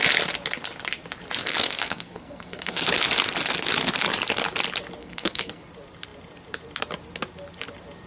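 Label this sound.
plastic packaging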